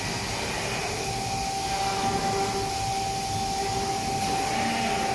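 Factory machinery running in an industrial robot cell for furniture panels: an even hiss and hum, with a steady high whine that joins about half a second in.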